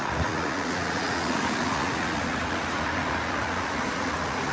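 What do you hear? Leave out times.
City street traffic: a steady wash of passing vehicles.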